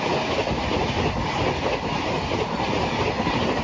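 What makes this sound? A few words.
train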